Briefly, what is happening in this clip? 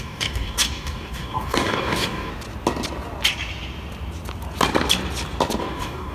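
Tennis rally on a hard court: sharp pops of racket strings striking the ball.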